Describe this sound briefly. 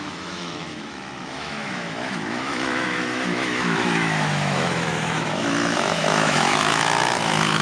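Motocross dirt bikes riding hard past on a dirt track, their engines revving up and down through the gears.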